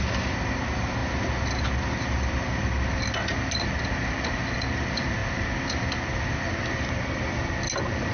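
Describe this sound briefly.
Scattered light metallic clicks and clinks of a wrench on a brass Drainzit oil-drain valve as it is tightened into an engine's oil drain port.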